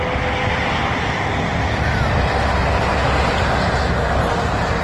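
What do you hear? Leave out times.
Steady road and engine noise of a truck on the move.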